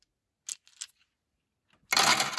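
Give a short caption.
Plastic balls rolling and clattering through a plastic marble run, rattling down chutes and spinning around funnel bowls in a dense stream of clicks.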